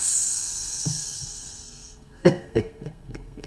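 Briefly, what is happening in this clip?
A person making a long hissing "psssss" with the mouth, like air leaking out.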